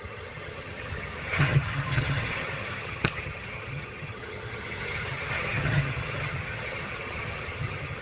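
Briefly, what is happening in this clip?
Breaking surf and whitewater foam rushing and splashing around a kayak, with several sudden heavy thumps of water hitting the camera.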